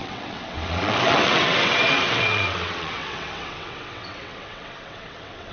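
Pickup truck engine accelerating as the truck drives up close, rising in pitch about a second in and loudest for the next two seconds, then easing off to a lower, steady running noise.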